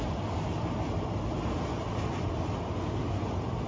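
A passenger train running over a steel truss bridge, heard at an open carriage window: loud, steady running noise.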